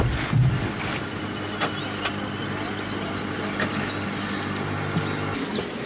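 Steady, high-pitched insect trill from the bush, unbroken until it stops abruptly near the end. A low steady hum stops under half a second in.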